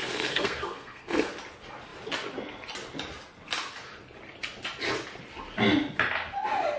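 Close mouth sounds of two people eating fufu and okra pepper soup with their fingers: wet smacking, sucking meat off a bone and licking fingers, in irregular clicks and slurps. There is a short falling hum about six seconds in.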